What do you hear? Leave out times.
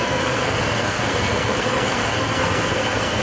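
Steady rumble and rush inside a Boeing 737-800 cockpit during the landing rollout: its CFM56-7B engines and the wheels rolling on the runway.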